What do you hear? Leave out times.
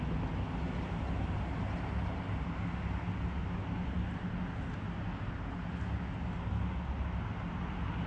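Steady low drone of road traffic and engines.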